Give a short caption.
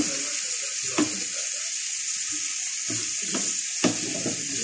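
Karela with onions and tomatoes sizzling steadily in a frying pan on a gas flame, with scattered clicks and scrapes of a wooden spatula stirring against the pan. The tomato juices are being fried dry (bhunai).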